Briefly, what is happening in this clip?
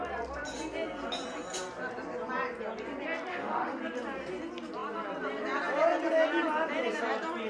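Several women talking over one another in lively overlapping chatter.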